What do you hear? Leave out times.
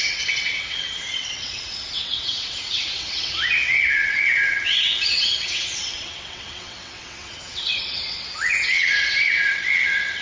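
Songbirds singing.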